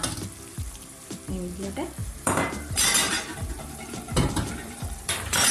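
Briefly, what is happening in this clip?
Spaghetti being stirred and tossed through a sizzling tomato sauce in a nonstick frying pan, with a utensil knocking and scraping against the pan.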